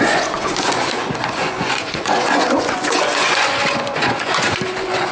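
Cardboard template rustling and scraping against the underside of a car's transmission tunnel as it is pushed and worked into place by hand, with irregular crinkles and light knocks.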